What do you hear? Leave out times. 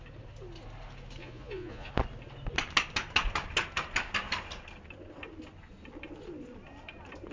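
Domestic pigeons cooing over and over.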